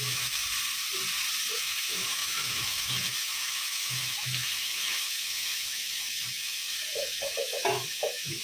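Bombil (Bombay duck) frying in hot oil in a steel kadai, sizzling steadily while a slotted spatula stirs it, with light scrapes against the pan. The fish is being fried until crisp.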